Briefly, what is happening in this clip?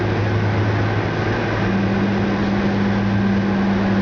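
Manchester Metrolink tram running on the line, heard from inside the driver's cab.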